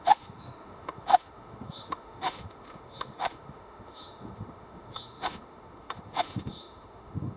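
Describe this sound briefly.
Ferrocerium rod struck again and again to shower sparks onto a pile of wood shavings.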